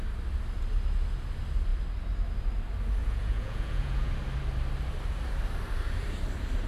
cologne, barbarossaplatz, verkehrszufluss neue weyerstrasse - cologne, barbarossaplatz, verkehrszufluss neue weyerstrasse 02
strassen- und bahnverkehr am stärksten befahrenen platz von köln - aufnahme: nachmittags
soundmap nrw: